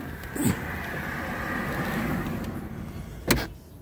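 A car door shutting with a single sharp thump near the end, after a few seconds of steady running noise from the idling 2.4 Ecotec four-cylinder as someone climbs into the driver's seat.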